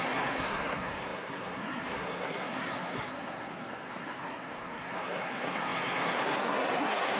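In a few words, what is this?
ocean waves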